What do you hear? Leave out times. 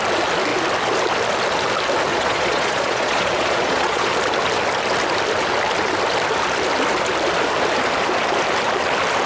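Shallow creek water flowing and splashing over rocks and around a fallen log: a steady, unbroken rush, picked up by a camera's built-in microphone.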